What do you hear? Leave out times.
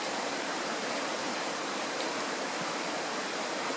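Kirowa Woda, a Tatra mountain stream, rushing: a steady, even wash of flowing water with no breaks or changes.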